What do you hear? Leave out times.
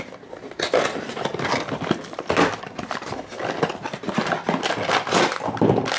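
Opening a Funko Mystery Minis blind box.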